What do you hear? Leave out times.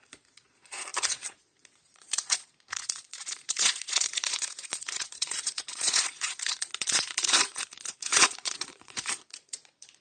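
Foil wrapper of a Topps Mini baseball card pack being torn open and crinkled by hand.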